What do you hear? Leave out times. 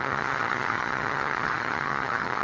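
Waterfall rushing steadily, water pouring over rocks.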